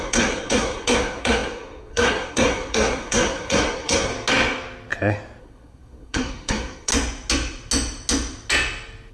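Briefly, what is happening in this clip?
Claw hammer tapping the pad retaining pins back through a Brembo front brake caliper.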